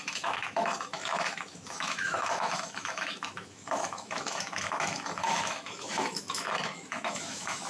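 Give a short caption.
Chicken lollipops frying in hot oil in a frying pan.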